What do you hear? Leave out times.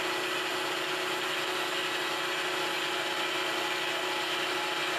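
A 3/4-inch high-speed-steel end mill on a milling machine side-cutting an aluminium block.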